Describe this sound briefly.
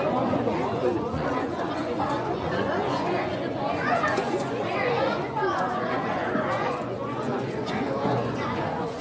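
Chatter of many children and adults talking over one another at once, with no single voice clear, in a large room.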